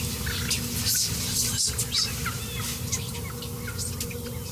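Wild turkeys gobbling, with small birds chirping in the background; the calls are loudest twice, about a second and a half and two seconds in.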